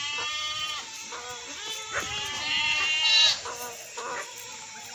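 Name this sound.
lion; goats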